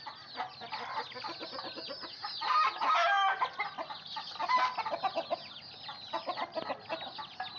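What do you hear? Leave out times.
A flock of free-range chickens clucking and calling continuously.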